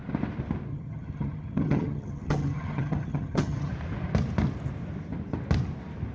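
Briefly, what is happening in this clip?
Fireworks display.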